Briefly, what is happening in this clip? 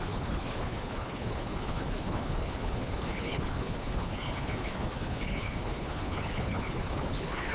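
Steady rain hiss with birds calling over it.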